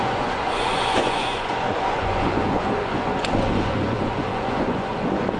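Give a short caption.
Steady rush of wind on the microphone and rolling tyre noise from a road bike at race speed.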